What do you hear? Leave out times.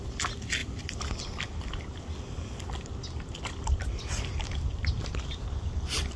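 A dog wading and splashing in shallow water, with scattered sharp clicks over a low, fluctuating rumble.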